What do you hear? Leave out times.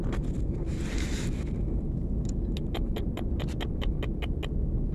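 A puppy feeding at a plastic bowl.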